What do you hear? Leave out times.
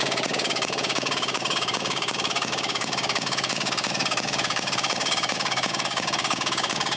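1934 Maytag Model 92 Multimotor single-cylinder two-stroke engine running steadily with an even, fast firing beat. It is running a little too fast because its governor still needs adjusting.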